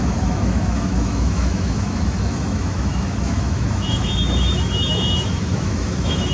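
Steady rumbling background noise, like road traffic. A thin, high, flat tone is held for over a second about four seconds in and comes again near the end.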